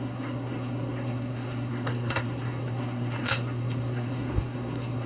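Cuckoo clock movement ticking quietly over a steady low hum, with a few sharper clicks about halfway through.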